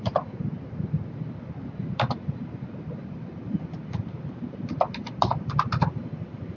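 Clicks of a computer keyboard and mouse: a few single clicks, a pair about one and a half seconds in, then a quick run of keystrokes about four and a half seconds in as a value is typed.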